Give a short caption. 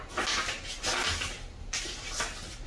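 Paper rustling as the pages of a printed instruction booklet are handled and turned, in short, soft, irregular swishes.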